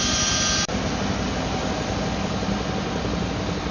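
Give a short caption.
Cargo jet's engines running as it moves on the runway and apron.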